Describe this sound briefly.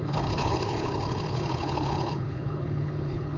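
Wood lathe running with a steady motor hum.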